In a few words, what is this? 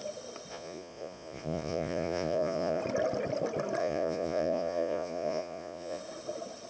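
water bubbling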